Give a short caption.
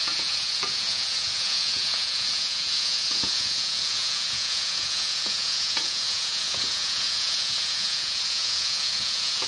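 Zucchini sticks sizzling in hot oil in a nonstick frying pan over high heat, a steady hiss. A wooden spatula stirring them gives a few light taps.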